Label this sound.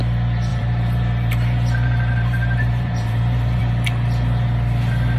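chewing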